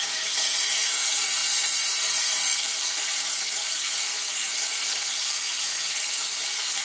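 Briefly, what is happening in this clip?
Compressed-air venturi vacuum tool on a truck's coolant reservoir, hissing steadily as it pulls a vacuum on the cooling system to check for leaks before vacuum filling with coolant.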